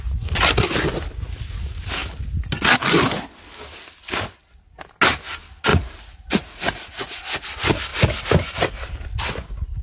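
Steel shovel scraping and scooping dry earth and working it in a metal wheelbarrow: an irregular run of gritty scrapes and knocks, with a short lull about three and a half seconds in.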